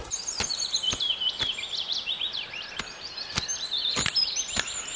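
Birds chirping and twittering as a steady outdoor background, with short sharp clicks about every half second.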